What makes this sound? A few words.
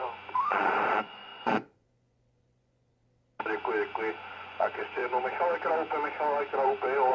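CB radio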